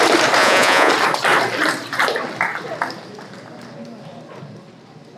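Audience applauding, dense at first and then dying away about three seconds in.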